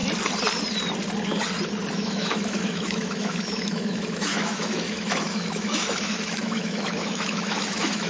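Water splashing and lapping around a small boat as dolphins surface alongside, over the steady low hum of the boat's idling motor. A few faint, short high chirps come through about half a second in and again about three and a half seconds in.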